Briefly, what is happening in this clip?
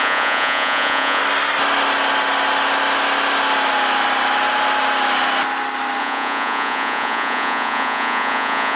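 Dump truck's diesel engine running while its raised bed tips a load of sand into a pit.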